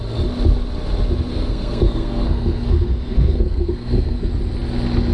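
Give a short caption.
Kubota KX018-4 mini excavator's three-cylinder diesel engine running steadily while the boom lifts and swings a full bucket of dirt.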